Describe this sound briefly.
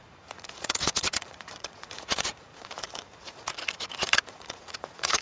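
A steel jack stand and a floor jack's handle being worked by hand, giving irregular clusters of sharp metallic clicks and rattles.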